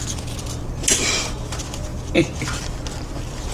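A person's breath and mouth noises while holding extremely sour candy in the mouth: a sharp, short hiss about half a second in, and a brief low grunt that falls in pitch past the halfway mark.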